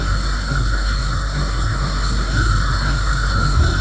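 Steady low hiss of a lit gas stove burner under a pot of boiling water, with a faint hum underneath and one soft knock near the end.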